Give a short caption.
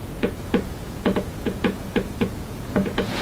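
Water drops falling one by one from a freshly primed Black Berkey filter element into the lower bucket.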